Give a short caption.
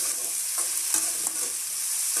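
Chopped onion, garlic cloves and dried red chillies sizzling steadily in hot oil in a metal kadai. A perforated metal ladle scrapes and knocks against the pan now and then as the onion is stirred.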